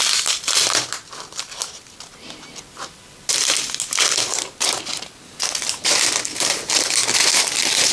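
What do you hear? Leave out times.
Strips of small plastic bags of diamond painting drills crinkling as they are handled and shifted, in irregular bursts.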